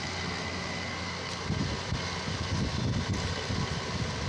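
Air-conditioner fan motor running with a steady hum. From about two seconds in, irregular low gusts buffet the microphone.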